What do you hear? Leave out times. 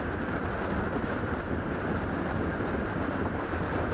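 Passenger train carriages running at speed: steady rumble of wheels rolling on the rails with a constant high hum, and wind rushing past an open carriage window.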